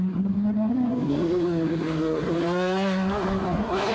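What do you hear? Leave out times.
Ferrari 458 Italia's 4.5-litre V8 driven hard, on an exhaust the owner believes is not stock: repeated full-throttle runs with the pitch climbing through the gears, lifts and downshifts, and a few short sharp cracks.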